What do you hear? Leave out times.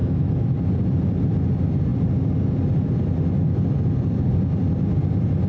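Cabin noise of an Embraer E190 climbing after takeoff: a steady, deep rumble of its GE CF34-10E turbofan engines and airflow, with a faint steady whine.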